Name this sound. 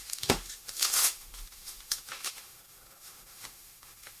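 card pack wrapper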